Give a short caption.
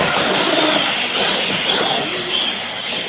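Electric RC monster trucks whirring as they drive and jump over ramps on a concrete floor.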